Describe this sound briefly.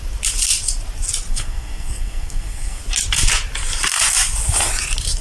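Stamps and the stock album's clear plastic strips and protective interleaving sheet being handled, a handful of short, crisp, faint rustles and swishes.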